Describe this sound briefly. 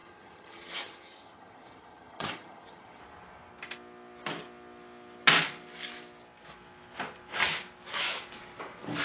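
Workshop handling sounds.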